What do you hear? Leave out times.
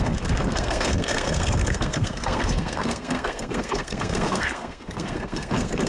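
Mountain bike riding down a rough forest dirt trail: the bike rattles and clatters over roots and bumps.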